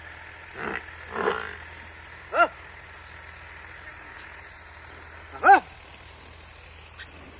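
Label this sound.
vocal call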